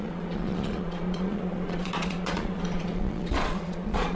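Light clicks and knocks of measuring cups and spoons being handled on a tray, with two louder knocks near the end, over a steady low hum.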